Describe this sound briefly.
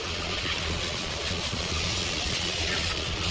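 Garden-hose spray nozzle jetting water through an air-conditioner condenser coil, a steady hiss of spray and splashing water as the coil cleaner is rinsed off.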